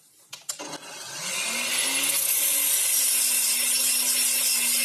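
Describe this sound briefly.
A cordless drill spins a steel bolt whose end is pressed against an angle grinder's abrasive disc, grinding the metal.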